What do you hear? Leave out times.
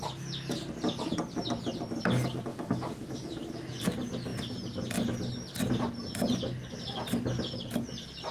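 Knife chopping green onion stalks and red chili peppers on a wooden cutting board.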